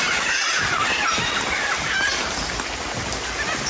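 Birds calling: a few short calls that rise and fall in pitch, mostly in the first half, fainter after, over a steady background hiss.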